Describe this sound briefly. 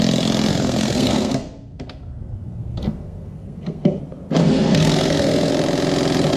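Scattered metal clicks and clinks of hand work on a truck axle.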